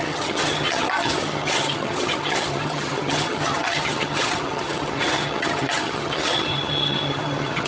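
Pumpkin and rice-flour dough being kneaded by hand in a stainless steel bowl: irregular soft knocks and squishes as the dough is pressed, folded and pushed against the steel.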